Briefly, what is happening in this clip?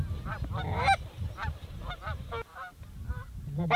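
Canada geese honking.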